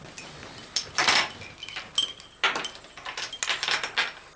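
China and teaspoon clinking: a small coffee cup knocking on its saucer and a spoon against china, in a series of short clinks with the loudest about a second in.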